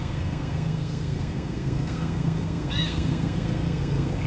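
Monkeys in a macaque troop giving short, high-pitched arching calls, three in all: about a second in, around three seconds and near the end. A steady low hum runs underneath.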